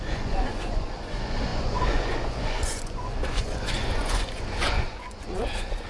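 Steady low rumbling outdoor noise with scattered rustles and knocks, and faint voices in the background.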